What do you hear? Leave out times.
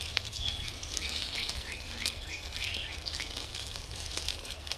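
A songbird singing a phrase of quick, short notes that it repeats several times, over a faint steady low hum.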